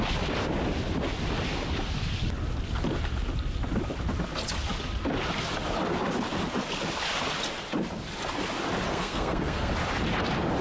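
Heavy wind buffeting the microphone while windfoiling on open water, with water splashes and spray striking now and then, and one sharp knock about two-thirds of the way in.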